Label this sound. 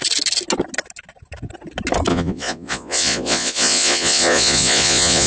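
ratchet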